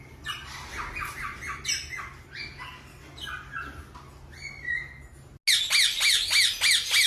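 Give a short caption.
Parrots calling.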